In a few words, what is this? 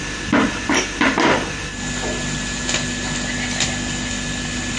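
dishes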